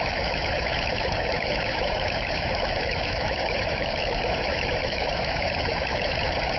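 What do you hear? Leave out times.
Steady, even rushing of running water, like a flowing stream, unbroken throughout.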